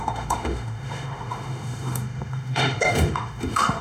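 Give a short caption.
Kitchen scissors snipping through baked pizza crust.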